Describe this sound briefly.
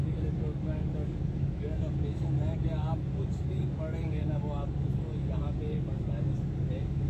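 A steady low mechanical drone with a constant hum in it.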